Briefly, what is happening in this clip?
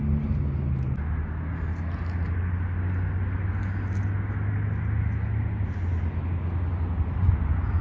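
Low, steady mechanical rumble with a hum that shifts in pitch a few times.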